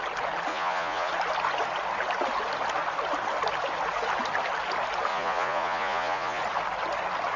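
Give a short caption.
Steady running-water sound like a stream, an even rushing hiss with fine crackle that holds constant with no pauses.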